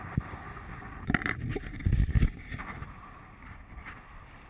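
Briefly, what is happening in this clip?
Wind buffeting the microphone and water rushing past the hull of a First 27 sailing yacht heeled under sail.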